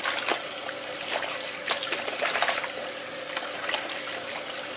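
Kitchen tap running into a plastic bowl of water while hands rub and swish salted fish pieces under the stream, with small splashes throughout.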